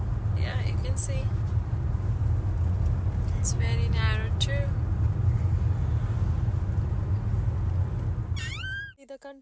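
Steady low rumble of road and engine noise inside a car cabin at highway speed. It cuts off abruptly about eight and a half seconds in.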